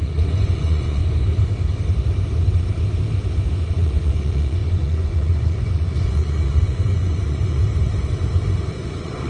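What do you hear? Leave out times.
Diesel generator (a 5.5 kW Varan unit) running at a steady drone.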